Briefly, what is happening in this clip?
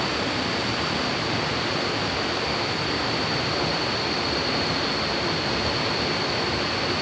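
Fast-flowing river water rushing over rocks, a steady, even wash of noise.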